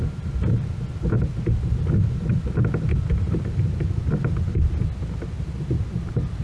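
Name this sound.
kayak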